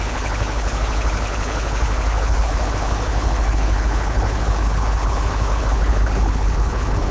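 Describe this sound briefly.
Diesel engine of a freshly overhauled KamAZ-44108 truck, a YaMZ Euro-2 unit, idling steadily with a deep low rumble.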